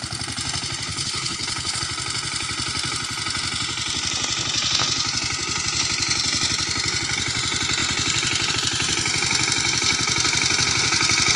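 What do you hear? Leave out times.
Two-wheel power tiller's single-cylinder diesel engine running steadily under way.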